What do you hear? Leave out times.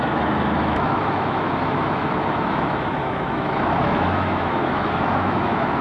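A heavy vehicle engine running steadily, its low note shifting a couple of times.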